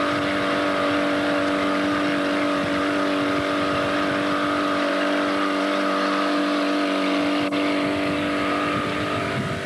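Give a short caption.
Motorboat engine running steadily at cruising speed, with water noise.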